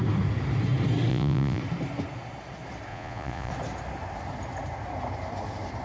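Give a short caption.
CAF Urbos 3 light-rail tram passing close by on steel rails.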